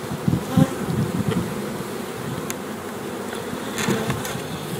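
Honey bees humming around an open hive box, with single bees buzzing close by now and then. A few faint clicks are also heard.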